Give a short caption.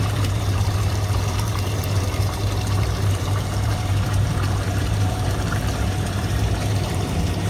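Water pouring steadily into a shallow tank as an Alexandrine parakeet bathes and splashes in it, over a steady low hum.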